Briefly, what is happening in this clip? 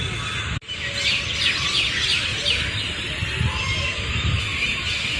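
Birds chirping in a busy chorus of quick falling chirps over a low rumble.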